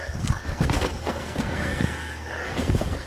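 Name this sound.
crocodile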